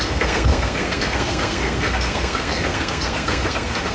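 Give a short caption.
A room full of wall, mantel and grandfather clocks ticking at once, their faint ticks overlapping out of step.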